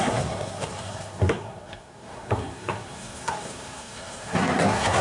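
Hot roasting potatoes and sausage sizzling faintly on a metal baking tray in the oven, with a few light clicks of a spatula against the tray and a louder scraping noise near the end.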